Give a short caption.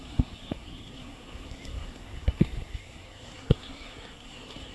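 Flying insects buzzing around meadow flowers: a steady hum that comes and goes. High chirping trills and occasional sharp knocks and low rumbles are heard over it.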